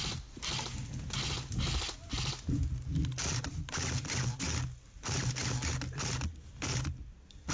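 Airsoft gunfire at a wooden bunker: a string of sharp snaps, two to three a second, irregularly spaced.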